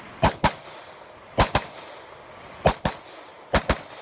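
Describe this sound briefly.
Gunfire from a competitor shooting a 3-gun stage: a fast string of about eleven shots, most likely from a semi-automatic shotgun.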